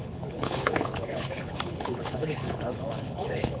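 Rubber ball struck by hand and rebounding off a concrete wall and court during a one-wall rally. It makes a string of sharp smacks: the loudest comes just under a second in, several follow, and another loud one comes near the end. Faint talk is heard underneath.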